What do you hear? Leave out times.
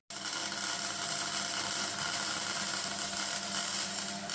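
Electric arc welding.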